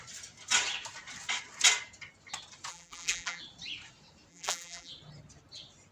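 Pruning shears snipping grapevine canes during winter pruning, a series of sharp irregular clicks with the rustle of woody canes being handled, the loudest snips a little under half a second in and about one and a half seconds in.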